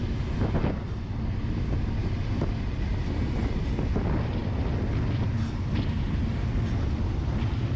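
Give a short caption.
Strong wind buffeting the microphone over the steady low rumble of the moving iron ore train, heard from on top of an open ore wagon.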